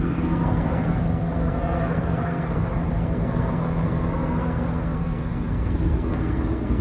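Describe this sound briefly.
Light airplane flying overhead, its engine drone sliding down in pitch as it passes, over a steady low hum.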